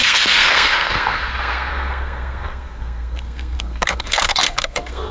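A single gunshot, its echo rolling away over about two seconds. About four seconds in comes a quick cluster of sharp clicks and knocks.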